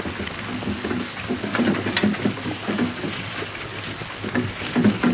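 Soft, irregular tapping and crackling close to the microphone: ASMR trigger sounds.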